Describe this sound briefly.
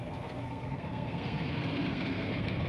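Automatic car wash running.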